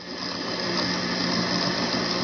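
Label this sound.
blender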